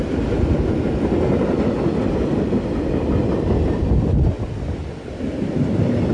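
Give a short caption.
Freight train passing.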